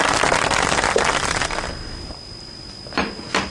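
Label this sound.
crackling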